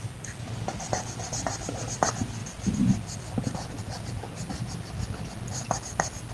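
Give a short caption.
Green felt-tip marker stroking back and forth on paper, colouring in with a faint, rapid scratching.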